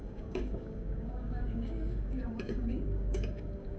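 Knife and fork clicking against a dinner plate while eating, with three sharp clicks: one about half a second in and two near the end, over faint voices.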